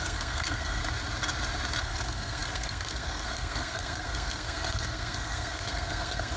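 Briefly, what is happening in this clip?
Indoor fountain fireworks spraying sparks.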